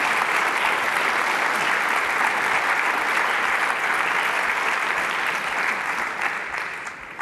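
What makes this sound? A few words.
applause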